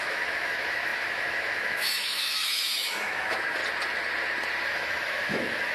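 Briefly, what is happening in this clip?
Tractor-driven Balfor SC 700C circular firewood saw running with a steady whine over the tractor engine.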